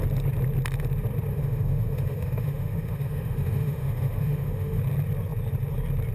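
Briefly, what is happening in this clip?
Car driving on a gravel road, heard from inside the cabin.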